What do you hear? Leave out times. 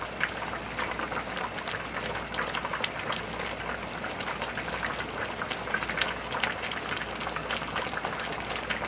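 Big stainless-steel stockpots of pork back-bone and dried radish-greens soup simmering on a gas stove: a steady, dense crackle of small bubbles popping in the thick broth.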